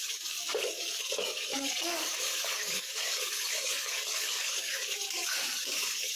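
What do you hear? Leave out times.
Spatula stirring food frying in a pan: a steady sizzle, broken by scrapes and knocks of the spatula against the pan.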